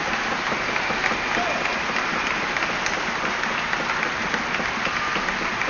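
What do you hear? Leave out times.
Concert-hall audience applauding after an orchestral performance.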